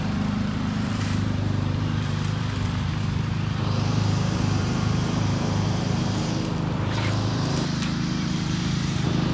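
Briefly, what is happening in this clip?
Box truck engine idling, a steady low hum.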